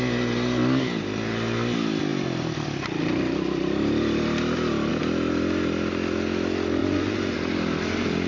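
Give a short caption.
Honda XR100R dirt bike's small single-cylinder four-stroke engine running under load, its revs rising and falling as the rider works the throttle.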